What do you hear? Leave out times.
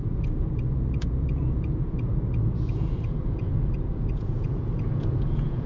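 Steady engine and road rumble inside a moving Nissan sedan's cabin.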